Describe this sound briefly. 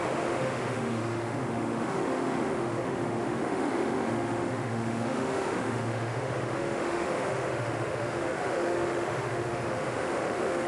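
Twin Austro AE300 turbodiesel engines and propellers of a Diamond DA42-NG at climb power, heard inside the cabin as a loud, steady drone.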